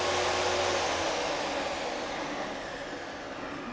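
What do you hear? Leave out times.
Craftsman benchtop table saw starting up and running steadily while a runner strip is ripped off the stock.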